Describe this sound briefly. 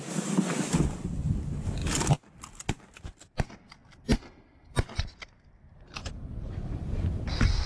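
A volley of shotgun shots at passing ducks.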